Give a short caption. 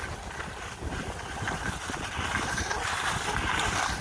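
Wind buffeting the microphone, with the hiss and scrape of skis sliding over packed snow.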